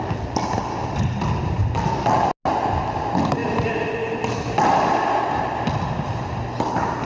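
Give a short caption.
Racquetball rally.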